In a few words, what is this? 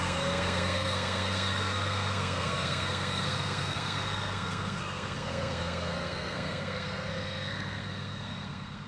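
tractor engine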